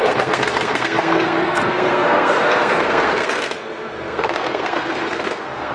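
Fireworks crackling and popping in a dense, continuous barrage, easing off a little about three and a half seconds in.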